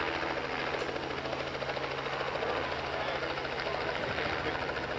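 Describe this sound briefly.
Small helicopter hovering, a steady engine and rotor drone under people's voices.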